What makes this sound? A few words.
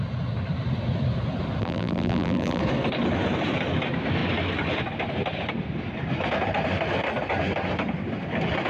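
train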